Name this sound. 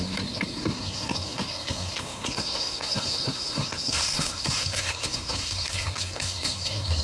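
knocking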